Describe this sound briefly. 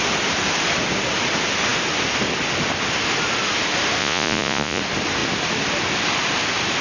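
The Rhine Falls, a large waterfall, with a great volume of water plunging and churning below in a steady, even rush.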